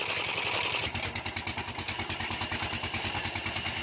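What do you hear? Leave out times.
Old stationary diesel engine running steadily with a fast, even beat, driving the sawmill through a flat belt and line shaft.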